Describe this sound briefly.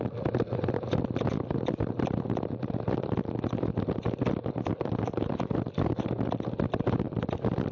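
Mountain bike rattling and crunching down a loose, rocky trail at speed, with a constant rush of wind on the action camera's microphone and a dense run of small knocks and clatters as the bike jolts over stones.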